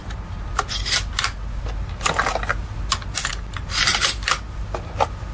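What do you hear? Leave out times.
Sharp metallic clicks and clacks as 45-70 cartridges are handled and pushed one at a time through the loading gate into the tube magazine of a Pedersoli 1886 lever-action rifle. The clicks come in separate small clusters, with pauses between them.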